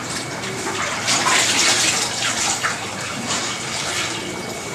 Sound effects > Other
Mild spin mop with dripping and passing over floor. Recorded with Zoom H4n Pro.
Water, Pail, Spin, Mop